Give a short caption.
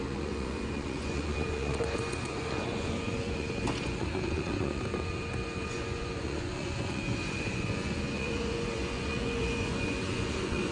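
Steady electrical hum and drone from electric trains standing at the platform, their onboard equipment running, with a steady mid-pitched tone and a fainter high whine.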